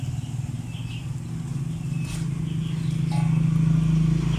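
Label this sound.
engine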